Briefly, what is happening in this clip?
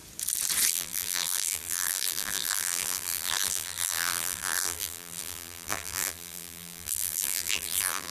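Slime being scooped and squeezed by hand, with sticky crackling and popping in dense runs of small clicks.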